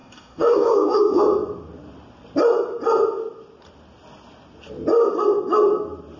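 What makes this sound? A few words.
dog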